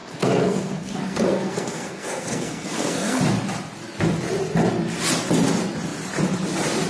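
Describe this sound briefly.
Large cardboard box being opened and handled: flaps bending, scraping and rustling, with irregular knocks and thumps.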